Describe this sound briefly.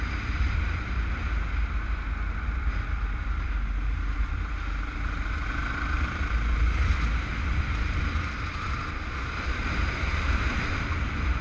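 Wind buffeting a helmet-mounted camera's microphone while riding a motorcycle through city traffic, with the engine running underneath.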